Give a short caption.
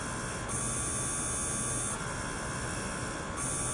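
Small liquid-circulation pump running with a steady hum.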